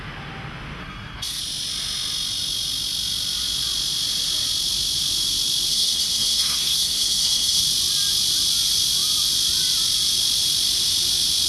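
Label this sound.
insects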